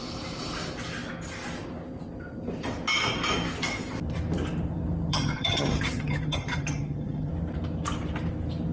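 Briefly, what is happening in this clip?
Washed dishes and a pan being set into a wire dish rack, clinking against each other and the rack in scattered clatters.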